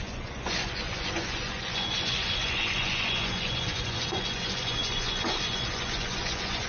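Chicken pieces sizzling steadily in a kadai over a high flame, with a few sharp knocks of the wooden spatula against the pan.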